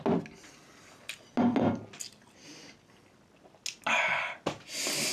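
Dishes knocked down on a tabletop a few times in the first two seconds, then two loud, breathy exhales about four and five seconds in, the heavy breathing of someone who has just wolfed down food and milk.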